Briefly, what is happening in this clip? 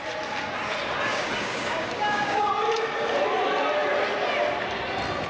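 Spectators in an ice rink shouting and calling out over one another, several voices at once with no clear words, with a few sharp clicks of sticks and puck on the ice.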